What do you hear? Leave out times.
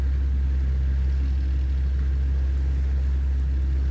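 Steady low rumble of a large explorer yacht's engines and machinery as it manoeuvres slowly in to dock, with a faint constant hum over it.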